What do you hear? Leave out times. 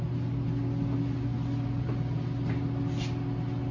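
A steady low machine hum, like a motor or fan running, with a few faint, brief scuffing sounds from hands and a rag working over the panel.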